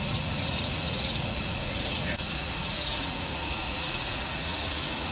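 Small stiff brush scrubbing a grimy part of a backpack sprayer's engine, a steady scratchy hiss with one brief break about two and a half seconds in.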